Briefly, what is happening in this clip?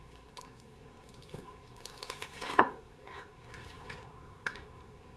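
Foil wrapper of a Kinder Surprise chocolate egg crinkling and crackling as small hands peel it off, with scattered small clicks.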